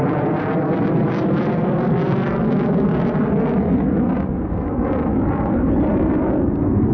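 F-35A's single Pratt & Whitney F135 jet engine running in afterburner during a pass: a loud, steady rumble with crackling all through.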